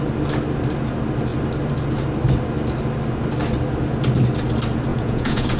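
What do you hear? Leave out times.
Typing on a computer keyboard: uneven runs of keystrokes with short pauses, as a list of names is typed out.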